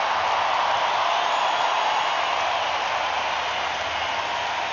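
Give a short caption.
A large stadium crowd cheering and applauding.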